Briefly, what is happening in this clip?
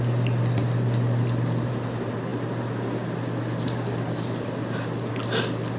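Fingers mixing and squishing rice and chicken curry on a plate, making soft wet crackles and small clicks.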